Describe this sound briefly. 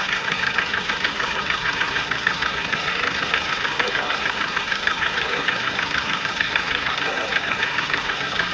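Homemade sawmill's engine running steadily with a fast, even pulse, idling while the saw is not cutting.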